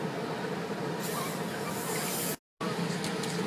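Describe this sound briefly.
Laundry pressing machinery running with a steady hum and hiss.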